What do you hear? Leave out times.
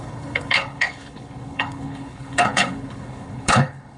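Steel firebox door and its latch lever on a wood-fired boiler being worked by hand: a string of sharp metal clanks and clinks with a short ring.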